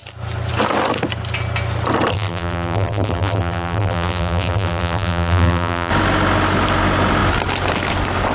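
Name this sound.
chain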